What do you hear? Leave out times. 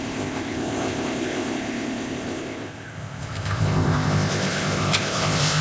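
Off-road 4x4 engines working through deep mud, revving up and easing off again and again as the vehicles climb ruts.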